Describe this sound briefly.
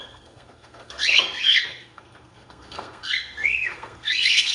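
Budgerigars chirping in an aviary: short rising chirps in quick clusters, on and off throughout.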